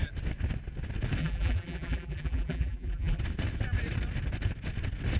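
Speedboat running at speed: a loud, steady rumble of engine and rushing water, with wind buffeting the microphone.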